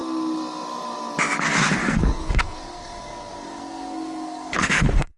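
Furnace draft inducer motor whining, its pitch slowly falling as it winds down, with loud clatter from the switch wiring being handled about one and a half seconds in and again near the end. The sound then cuts off suddenly.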